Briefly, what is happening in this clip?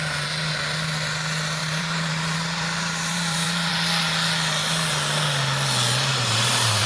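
International Harvester pulling tractor's turbocharged diesel engine running under full load as it drags the weight-transfer sled down the track. Its pitch holds steady.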